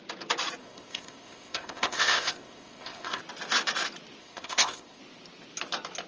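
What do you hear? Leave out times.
Hand tools and loose bolts clinking and clanking against the old Chevrolet's steel bumper, grill and fender as the bolts are worked loose. The sharp metallic strikes come irregularly, singly and in short clusters, with quiet gaps between them.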